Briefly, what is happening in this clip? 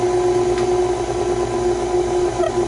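Electric mixer motor running with a steady hum.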